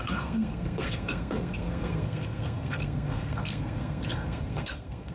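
Close-miked chewing of crispy Popeyes fried food: irregular sharp crunches and mouth clicks, roughly one every half second to a second.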